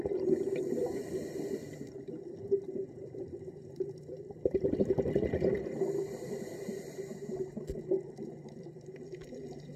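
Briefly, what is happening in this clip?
Diver breathing underwater through a regulator.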